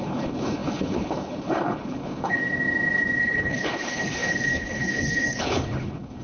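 Stockholm Metro C14 train's door-closing warning: a steady high beep held for about three seconds. Partway through, the doors slide shut with a hiss and knocks, over the rumble of the train standing at the platform.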